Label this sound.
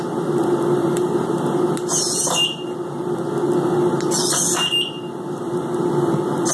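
buzzer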